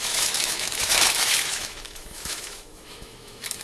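Large plastic chip bag crinkling as it is handled and moved, loudest about a second in and dying away in the second half.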